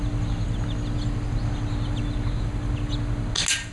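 Two sharp snaps in quick succession about three and a half seconds in, with a short hiss after the second: an airsoft BB striking a water balloon and the balloon bursting. Faint bird chirps over a steady low hum behind.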